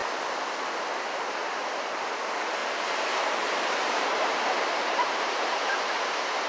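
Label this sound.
ocean surf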